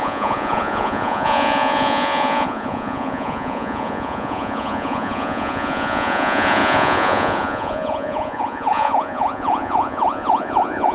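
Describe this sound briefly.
Fire truck sirens passing on a highway.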